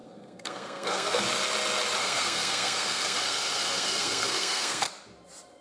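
Makita cordless drill running at speed, drilling through a wooden guide block into a larch board for about four seconds, then cutting off suddenly. A couple of light knocks follow.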